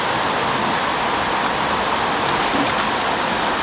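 Steady rush of creek water flowing through a fast run.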